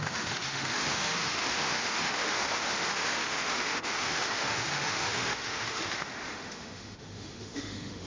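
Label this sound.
audience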